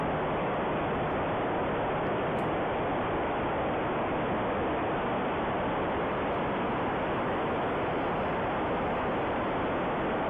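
Steady loud rush of airflow and propeller noise from a camera mounted on a radio-controlled model Cessna 152 in flight, powered by a brushless electric motor. The sound cuts off abruptly near the end.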